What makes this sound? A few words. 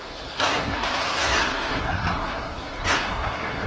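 launch pad ambience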